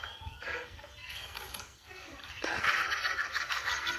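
People laughing, quietening to a lull about two seconds in, then picking up again louder.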